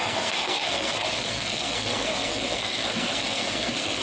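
Onion-tomato masala, with a little water added, simmering and sizzling softly in an aluminium pot: a faint, steady sizzle.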